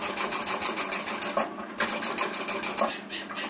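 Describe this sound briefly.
Industrial sewing machine stitching denim around a curved neckline in four short, fast runs, stopping briefly between them while the fabric is turned along the curve.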